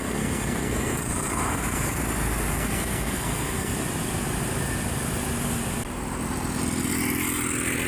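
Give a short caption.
Road traffic at a junction.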